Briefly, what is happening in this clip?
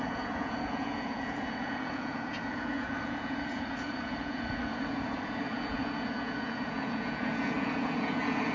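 G scale model container train rolling along outdoor track.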